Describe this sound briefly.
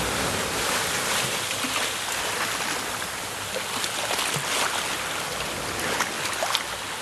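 Small ocean waves breaking and washing in over volcanic rocks at the shoreline, the surf swelling and ebbing.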